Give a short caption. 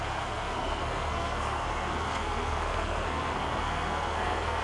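Diesel semi-truck hauling a trailer of tower crane sections drives slowly past close by, its engine running steadily.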